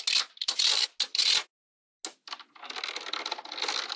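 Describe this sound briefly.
Small magnetic balls clicking and snapping together, with stretches of scraping and rustling between the clicks; each stretch stops abruptly.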